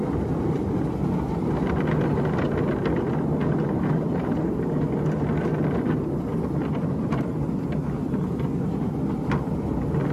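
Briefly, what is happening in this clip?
Ride-on miniature railway train running along its track, heard from an open carriage.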